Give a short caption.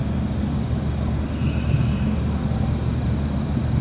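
A steady low hum under a light hiss.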